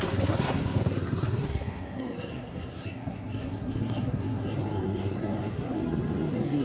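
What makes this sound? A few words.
engine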